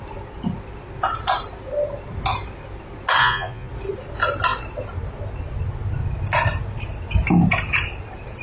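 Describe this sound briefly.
Irregular clicks, light metallic clinks and knocks from stainless-steel smart door lock parts being handled and fitted together.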